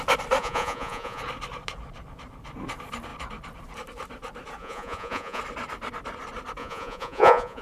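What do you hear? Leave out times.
Labrador retrievers panting quickly and steadily with open mouths.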